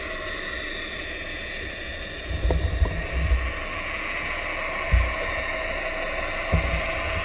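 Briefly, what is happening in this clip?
Muffled underwater ambience picked up by a camera submerged in a school of herring: a steady wash of water noise.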